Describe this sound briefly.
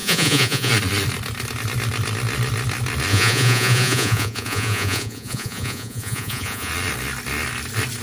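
Battery-powered handheld milk frother running, its spinning wire whisk churning melted chocolate and milk in a glass bowl; the motor's hum wavers in pitch as the whisk is moved through the liquid.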